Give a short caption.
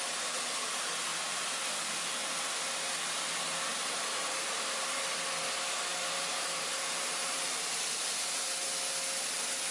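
Steady whirring hiss of a large CNC gantry milling machine and its shop, powered up but not yet cutting, with a few faint steady tones over the noise.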